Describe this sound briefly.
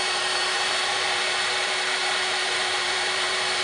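Small Proxxon mains-powered rotary drill spinning at high speed, about 20,000 RPM, as the spindle of a pantograph engraver, with a steady high-pitched whine. Its 0.8 mm cutter is milling holes in a model locomotive chassis.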